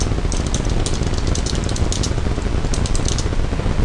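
Typing on a computer keyboard: quick, irregular runs of key clicks with short pauses between words.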